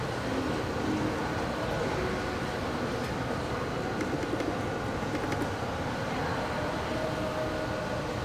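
Steady rushing background noise of a shopping-mall concourse, with no clear strokes or breaks.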